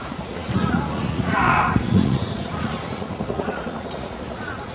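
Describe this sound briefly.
Open-air park ambience with birds calling now and then, short arched calls in little runs of two or three.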